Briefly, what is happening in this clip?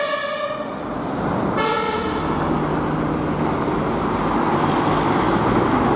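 Emergency vehicles' German two-tone sirens (Martinshorn), stepping back and forth between a high and a low note, pass by on runs.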